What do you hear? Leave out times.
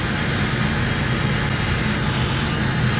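A hot-air rework station blows a steady hiss while a replacement capacitor is reflowed onto a laptop motherboard.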